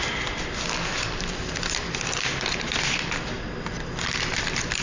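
Paper banknotes rustling and crinkling as they are handled and counted out by hand, a string of soft, irregular crackles.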